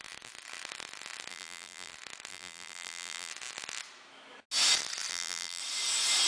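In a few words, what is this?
friction welder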